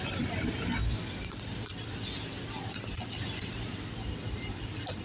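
Steady low machinery hum of ships in port, with scattered light clicks over it.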